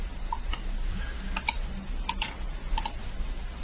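A few faint computer mouse clicks, some in quick pairs, over near-silent room tone.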